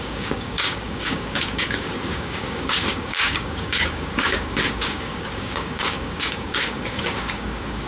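A deck of cards being shuffled by hand: a string of short, sharp card clicks and slaps at uneven intervals.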